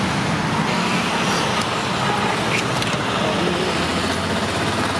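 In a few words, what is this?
traffic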